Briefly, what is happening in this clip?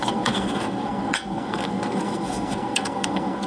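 Hard plastic shell of an OtterBox Defender phone case clicking and snapping as it is opened and handled. There are several sharp clicks.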